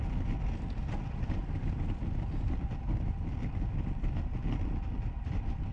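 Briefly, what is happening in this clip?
Steady low rumble of wind and road vibration on a bicycle-mounted action camera's microphone as a road bike climbs on rough asphalt, with a faint steady hum and a few short clicks.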